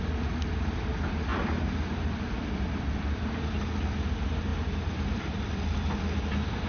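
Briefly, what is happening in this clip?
Diesel engines of hydraulic excavators running steadily under load as a deep, continuous drone, with a few sharp knocks.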